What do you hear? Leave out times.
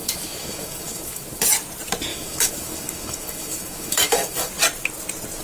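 Metal spatula clinking against the side of a metal cooking pot while a thick fish and potato curry is stirred: a few scattered knocks.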